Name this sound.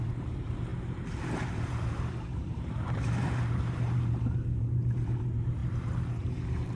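waves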